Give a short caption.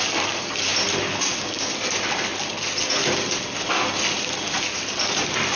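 Four side sealing packaging machine running, with a dense, irregular metallic clicking and clatter over a steady hiss.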